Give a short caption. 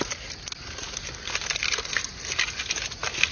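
Wrappers of Mentos mint rolls crinkling and tearing as they are slit open with a knife.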